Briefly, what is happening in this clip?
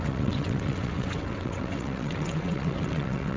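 Steady low drone of a passing offshore supply vessel's engines, with wind buffeting the microphone a few times.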